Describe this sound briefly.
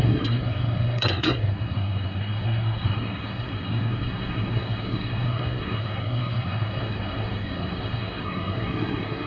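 Beef pieces frying in a pan, a steady sizzling hiss, with a low hum underneath.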